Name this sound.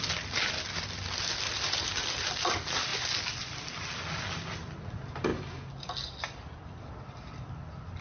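plastic packaging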